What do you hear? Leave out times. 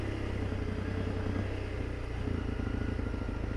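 Honda CRF300 Rally's single-cylinder engine running as the motorcycle rides along a dirt track, engine note rising and falling with the throttle.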